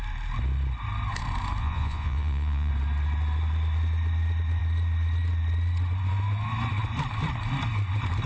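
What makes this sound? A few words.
motorcycle engine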